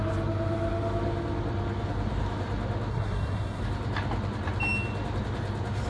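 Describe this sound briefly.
LG Direct Drive washing machine's direct-drive motor turning the drum in the service test mode, a whine that glides slowly up and down in pitch over a steady low hum.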